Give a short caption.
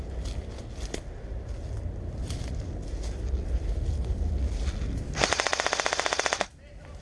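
Airsoft electric gun firing full-auto bursts.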